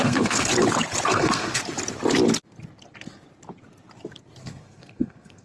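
Choppy lake water splashing and sloshing close by, with scattered clicks. It cuts off abruptly about two seconds in, leaving only a few faint ticks.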